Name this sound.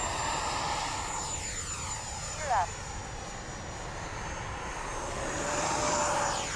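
RC jet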